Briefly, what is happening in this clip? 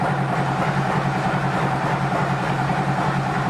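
2012 Harley-Davidson Road Glide Custom's Twin Cam 103 V-twin idling steadily through an aftermarket exhaust.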